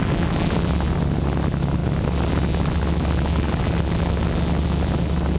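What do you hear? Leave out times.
Multirotor drone propellers heard from the aircraft itself: a steady hum with a rushing, wind-like noise over it. The pitch of the hum shifts slightly a few times as the drone moves.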